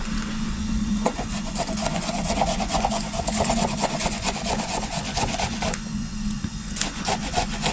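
Quick, repeated scraping or rubbing strokes, like something being rasped or grated: a long run, a short pause, then a shorter run near the end.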